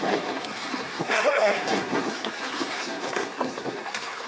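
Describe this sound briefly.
Water lapping and splashing against a small boat's hull.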